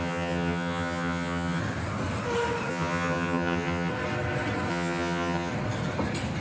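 CSX freight train rolling past close by, a steady rumble and rattle of cars on the rails, with a locomotive going by. A chord of steady tones, a train horn, sounds for about three seconds in the middle and then fades.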